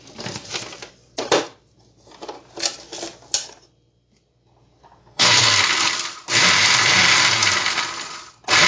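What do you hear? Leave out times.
Pieces of dry bread rustling and crunching in irregular bursts as they are broken and dropped into a blender jar. After a short pause, a vintage Walita electric blender runs loudly, grinding the dry bread into breadcrumbs.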